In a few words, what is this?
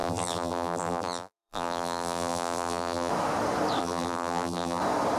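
bird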